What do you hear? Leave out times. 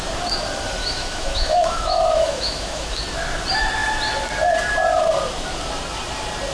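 Birds calling.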